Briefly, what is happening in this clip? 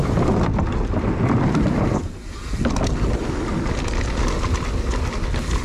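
Mountain bike descending a dirt jump trail: wind rushing over the microphone, with tyres rolling on dirt and the bike rattling.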